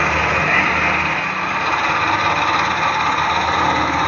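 Military helicopter running on the ground, a steady engine and rotor noise with a low hum that eases off about one and a half seconds in, heard played back through a screen's speaker.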